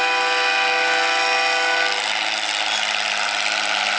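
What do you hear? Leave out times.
Farmall 460 tractor engine running hard under load while pulling a weight-transfer sled over the dirt track, with a continuous grinding, scraping noise.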